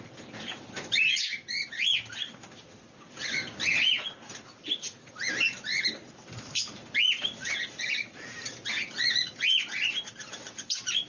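Lovebirds chattering: a busy run of short, high chirps that rise and fall, many close together and overlapping.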